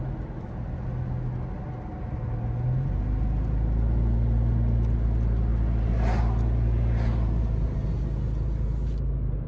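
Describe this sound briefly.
A car driving, heard from inside the cabin: a steady low engine drone and road noise, the engine note shifting up and down several times as the speed changes.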